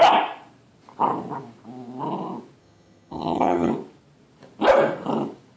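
Eight-week-old Great Dane puppy growling and barking in play: three sharp barks, at the start, just after half a second and about four and a half seconds in, with short growls between them.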